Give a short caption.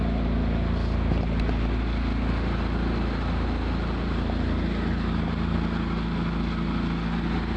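Small speedboat's outboard motor running steadily at speed, a constant drone, with water rushing past the hull and wind buffeting the microphone.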